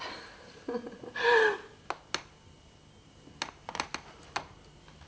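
A woman's breathy exhale, then a short voiced sigh falling in pitch about one and a half seconds in. Faint scattered clicks follow.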